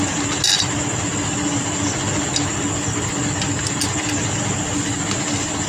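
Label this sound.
fan motor parts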